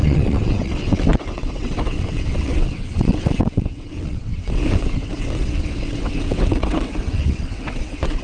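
Mountain bike ridden at speed on a dirt singletrack: wind rushing over the camera microphone and tyres rolling on dirt, with frequent knocks and rattles from the bike over bumps.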